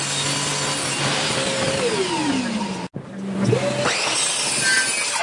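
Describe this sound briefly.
A table saw running.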